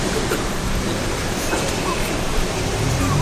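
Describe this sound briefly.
Busy city street ambience.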